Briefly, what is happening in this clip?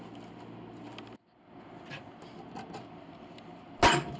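Workshop handling sounds.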